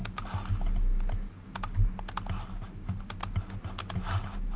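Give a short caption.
Irregular clicking of a computer mouse and keyboard during desk work, over a steady low electrical hum.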